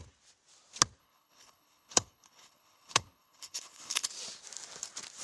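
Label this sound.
axe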